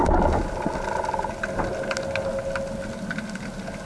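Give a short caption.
Underwater ambience picked up by a camera in its housing during a spearfishing dive: a steady low hum with faint scattered crackling.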